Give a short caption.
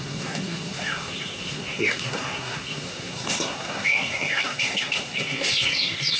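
Small birds chirping in quick runs of short high notes, a few times, over a low steady hum, with a few light clicks.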